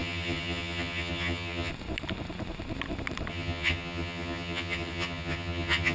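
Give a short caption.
Mountain bike ridden on a wet street, heard from its handlebar: a steady low rumble of the ride with scattered sharp clicks and rattles.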